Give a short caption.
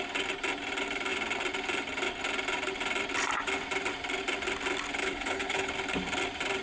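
Antique clockwork spit-roaster (tourne-broche) running: its gear train turns with a steady mechanical whirr and rattle.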